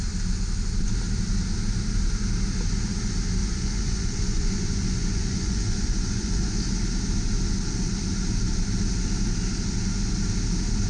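The truck's 6.0-litre V8 idling steadily, heard from inside the cab, with the climate-control blower fan pushing air through the dash vents as the AC is checked. A single short click about a second in.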